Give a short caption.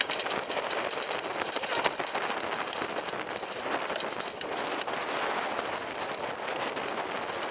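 Steady rushing wind and road noise on a camera riding on a moving bicycle, with motor traffic passing alongside.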